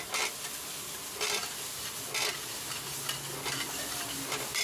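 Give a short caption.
A metal spatula scrapes and clanks against a black frying pan as anda bhurji (scrambled eggs) is stirred and chopped, over a steady sizzle.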